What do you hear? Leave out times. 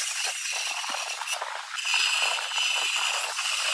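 Woodworking tool noise on wood.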